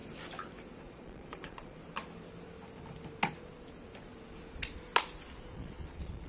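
Scattered plastic clicks and knocks as a corrugated pool vacuum hose is pushed onto the plastic fitting of a pool vacuum head, with two sharper knocks about three and four and a half seconds in.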